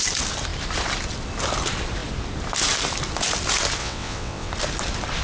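Footsteps of a walker on dry needle and leaf litter on a forest floor, an uneven series of short rustling steps with a quicker cluster in the middle.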